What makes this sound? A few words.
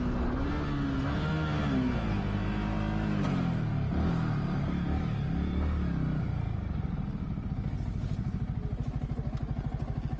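motorcycle engine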